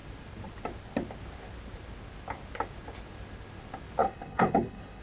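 A few scattered light clicks and knocks from hand handling at the open headstock gearbox of a Harrison M300 lathe. The loudest knock comes about four and a half seconds in.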